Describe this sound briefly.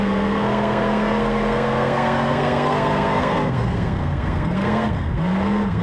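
An IMCA Northern Sportmod dirt-track race car's V8 engine, heard from inside the cockpit. The engine note repeatedly dips and climbs back as the throttle is lifted and reapplied, and holds high on the straights.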